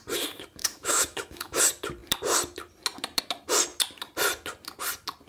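Fast ASMR mouth sounds and hand sounds made close to the microphone: rapid bursts of hissing and clicking, about two or three a second.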